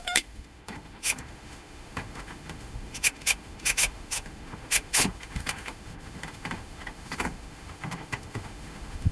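Irregular taps, knocks and scraping from hand repair work with tools, with a short squeak right at the start and a longer squealing scrape near the end.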